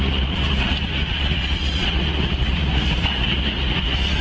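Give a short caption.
A long rake of bulk cement tank wagons rolling past, steel wheels clicking over rail joints and pointwork, with a steady high-pitched wheel squeal throughout.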